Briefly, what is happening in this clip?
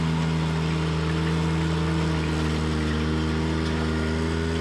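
Ventrac 4520 compact tractor engine running steadily.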